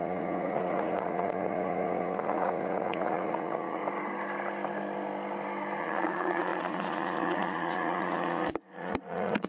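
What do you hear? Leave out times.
Steady hum of aquarium equipment under a muffled rushing of water, picked up by a camera held underwater in the tank.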